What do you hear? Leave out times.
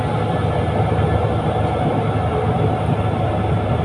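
Steady low drone of engine and road noise heard from inside a moving road vehicle.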